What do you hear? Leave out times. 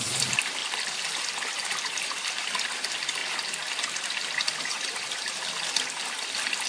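Water trickling and splashing.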